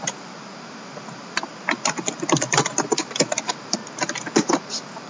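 Typing on a computer keyboard: keys clicking in short irregular runs, starting about a second in, with a louder key strike near the end.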